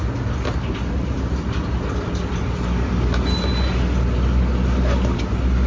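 Steady low rumble, with a few light taps as a plastic bench scraper cuts through bread dough on the counter.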